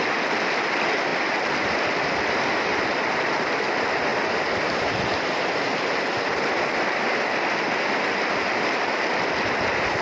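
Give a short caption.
Shallow mountain river running over stones and gravel: a steady rushing babble of water.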